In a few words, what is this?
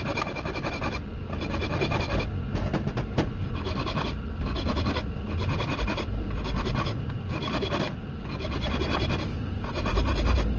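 metal file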